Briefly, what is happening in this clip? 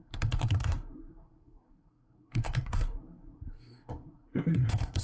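Computer keyboard being typed on in three short runs of keystrokes, with brief pauses between them.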